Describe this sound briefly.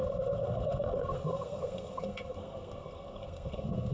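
Scuba divers' exhaled breath bubbling out of regulators, heard underwater.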